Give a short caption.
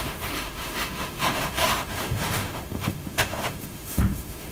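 Hands kneading and shaping bread dough on a floured wooden board: faint rubbing and pressing, with soft knocks now and then.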